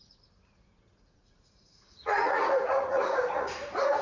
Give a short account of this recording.
Dogs barking in the morning, marking their territory.